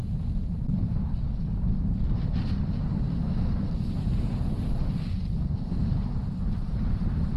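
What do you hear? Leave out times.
Heavy wind buffeting an action camera's microphone at riding speed, a dense low rumble, with the snowboard's edges scraping and hissing over packed snow.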